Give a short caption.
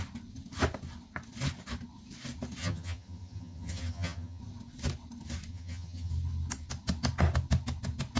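Beef being minced by hand with a large kitchen knife on a wooden cutting board, the blade knocking the board.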